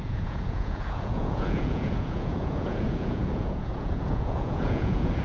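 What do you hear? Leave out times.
Wind rushing and buffeting over the microphone of a paraglider pilot's camera in flight, a steady, gusting roar of airflow.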